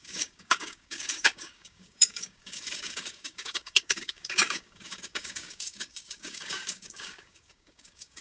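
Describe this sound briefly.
Ceramic dishes, cups and cutlery clinking and knocking against one another and the plastic basket as a dish-drying rack is emptied and the dishes stacked, in an irregular run of light clatters.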